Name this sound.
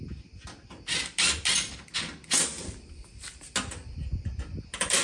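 cordless screwdriver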